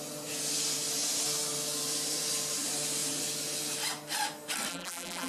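A Phillips screw gun drives a screw through a door hinge into a wooden jamb, running steadily for about three seconds. It is followed by several short, sharp knocks and clicks near the end.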